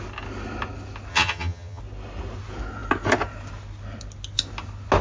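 A few light, sharp clicks and taps, scattered a second or two apart, from small metal parts being handled: a hand-turned pin vise clamped in a bench vise, with steel guitar-string wire being fitted to it.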